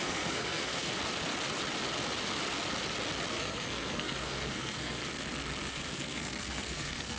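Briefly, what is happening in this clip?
Wind rushing over an action camera's microphone on the outside of a BMW 1M at track speed, with the car's twin-turbo straight-six engine and tyre noise underneath.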